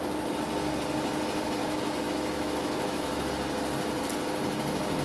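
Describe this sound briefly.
Steady machine-like hum, one even drone with a few constant tones over a hiss, unchanging throughout.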